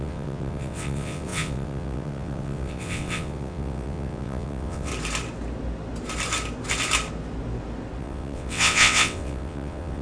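Young northern mockingbird fluttering its wings against window blinds: about seven short rustling bursts of wingbeats, the longest and loudest near the end. A steady low hum runs underneath.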